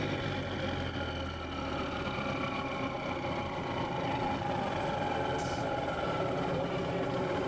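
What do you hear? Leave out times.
Electric motors on a competition robot whining at a steady high pitch.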